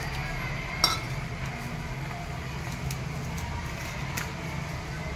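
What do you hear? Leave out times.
Wire whisk stirring thick chickpea-flour batter in a stainless steel bowl as water is worked in, with light scraping and small clinks.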